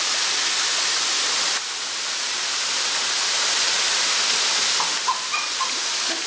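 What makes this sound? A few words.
water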